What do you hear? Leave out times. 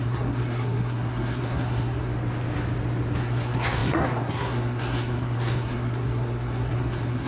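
Dance shoes stepping, sliding and scuffing on a wooden studio floor in scattered short taps and scrapes.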